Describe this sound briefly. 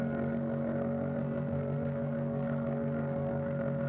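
Outboard motor running at a steady, unchanging pitch, pushing a Linder Catch 445 aluminium boat fast across the water.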